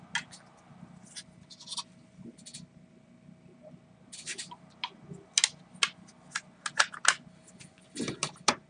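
Hard plastic PSA graded-card slabs clicking and clacking against each other and the table as they are picked up, shuffled and set down: scattered sharp taps, coming in small clusters, with a faint steady hum underneath.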